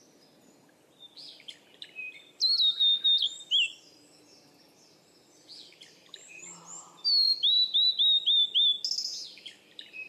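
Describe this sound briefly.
Songbirds singing: phrases of high chirps, slurred notes and fast trills, separated by short pauses.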